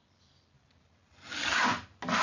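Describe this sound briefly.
Wide drywall knife scraping across wet joint compound as the edges of a patch are feathered out. There are about four strokes, two short and two long, each getting louder as it finishes.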